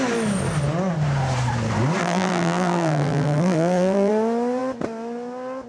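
Peugeot 207 S2000 rally car's naturally aspirated four-cylinder engine at full effort through a corner. The pitch dips and wavers on lifts and gear changes, then climbs steadily as the car accelerates away. The sound breaks off abruptly twice near the end.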